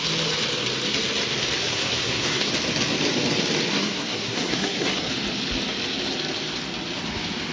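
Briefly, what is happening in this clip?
Electric model train running on model railway track with its coaches.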